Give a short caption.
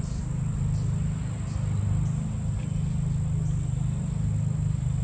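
Insects trilling steadily at one high pitch over a low steady hum.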